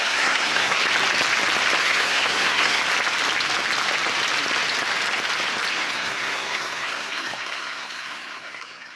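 Concert-hall audience applauding, the applause tapering off and fading out to silence near the end.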